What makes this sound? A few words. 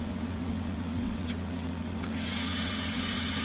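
airbrush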